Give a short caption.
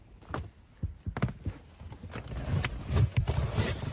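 Footsteps walking over grass and pavement, with irregular bumps and rustle from a handheld phone.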